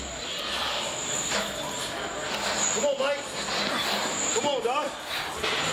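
A person's voice: two short vocal sounds, about three seconds and again about five seconds in, over a steady noisy background.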